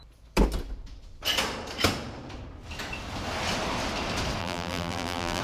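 A sharp knock and two clanks, then a metal roll-up garage door rattling steadily as it is raised.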